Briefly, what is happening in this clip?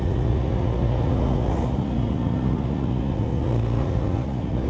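A Honda CRF trail bike's single-cylinder four-stroke engine, heard from on the bike while riding. It revs up through the gears and back off, and its pitch drops sharply at each gear change.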